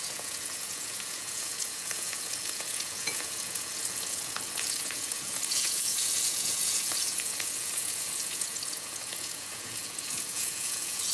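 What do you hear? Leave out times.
Eggplant and green pepper tempura frying in shallow oil in a frying pan.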